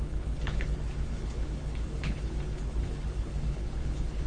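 A handful of sharp computer mouse clicks, the loudest a little past two seconds in, over a steady low hum of room and microphone noise.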